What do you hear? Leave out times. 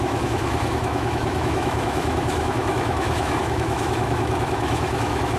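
Portable tilting-drum concrete mixer running steadily, its engine turning the drum at a constant pace, with a few brief sharp knocks and scrapes as pans of material are tipped into the drum.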